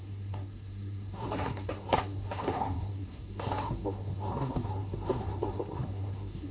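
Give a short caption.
Metal offset spatula spreading and smoothing a thin layer of cream over a sponge cake layer, making soft, irregular scraping strokes over a steady low hum.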